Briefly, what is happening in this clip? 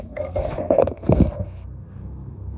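Barbell and weight plates being handled: a string of sharp metal clicks and knocks.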